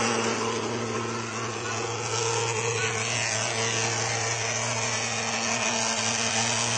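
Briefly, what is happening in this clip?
Vectorfog pulse-jet thermal fogger running continuously, a loud steady low drone while it pumps out insecticide fog for mosquito control.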